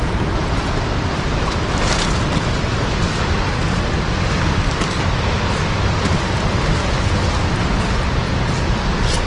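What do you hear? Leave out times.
Wind buffeting the microphone as a steady low rumble, over the wash of ocean surf and moving inlet water.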